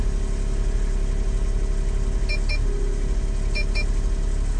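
Mini excavator's engine running with a steady hydraulic whine as the arm moves; the whine drops out briefly about halfway and then resumes. From about halfway, pairs of short high beeps repeat roughly every second, from the machine-control grade-guidance system.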